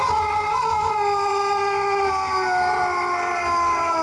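One long, unbroken howl, a single voice held on one note that slowly sinks in pitch.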